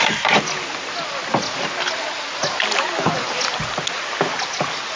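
Canoe being paddled on a river: water splashing and dripping off the paddle, with scattered small knocks. Two sharp knocks stand out about half a second in.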